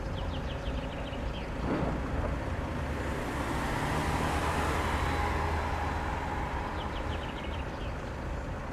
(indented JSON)
{
  "title": "Bus Station, Nova Gorica, Slovenia - The sounds of cars on the road",
  "date": "2017-06-06 16:20:00",
  "description": "The recording was made on the bus station overlooking the road.",
  "latitude": "45.96",
  "longitude": "13.65",
  "altitude": "98",
  "timezone": "Europe/Ljubljana"
}